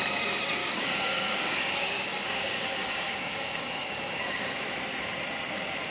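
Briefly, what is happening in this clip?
Battery-powered ride-on toy jeep driving, its electric motor and gearbox whining steadily as its plastic wheels roll over a hard stone floor.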